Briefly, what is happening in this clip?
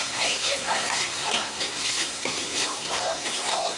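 Two metal ladles scraping and clanking against a large steel wok as flat noodles are stir-fried, over a steady sizzle of frying. Sharp clanks come irregularly throughout.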